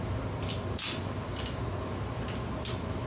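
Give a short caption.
Sharp metal clicks and clinks of a click-type torque wrench and socket on the cylinder head bolts of a Suzuki GSX-R motorcycle engine.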